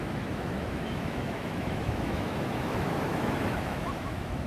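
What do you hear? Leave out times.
Ocean surf breaking and washing up onto a sandy beach in a steady wash of sound, with a low rumble of wind on the microphone.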